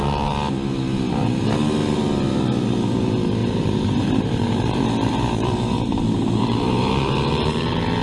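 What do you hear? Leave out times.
Onboard sound of a stock 140cc single-cylinder four-stroke pit bike engine at racing speed. The revs climb and drop again and again through gear changes and corners.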